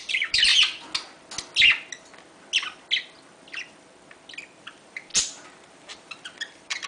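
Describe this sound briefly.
Budgerigars chattering during mating.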